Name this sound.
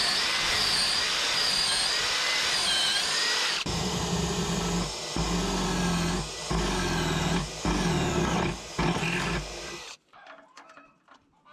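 cordless drill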